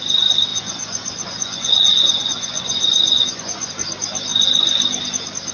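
Insects trilling in repeated high bouts of one to two seconds, with a faster, even pulsing chirp above them. A faint steady low hum runs underneath.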